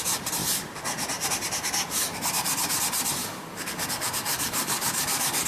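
Black Widow coloured pencil scratching across colouring-book paper in quick back-and-forth strokes, several a second, laying down a light layer of colour. There are short pauses about half a second in and about three and a half seconds in.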